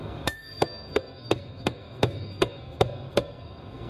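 Soft-faced mallet tapping the rotor of a MAGPOWR Global Series magnetic particle brake: nine quick, even taps, about three a second, seating the external snap ring against the bearing.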